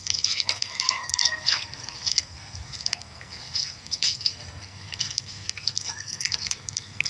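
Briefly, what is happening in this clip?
Footsteps crackling over dry leaves and twigs on a dirt path, an irregular run of sharp little clicks and rustles.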